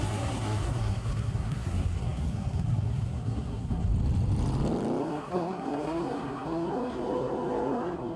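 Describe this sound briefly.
American V8 muscle car engines revving hard during burnouts, in back-to-back clips. The first engine rises and falls in pitch.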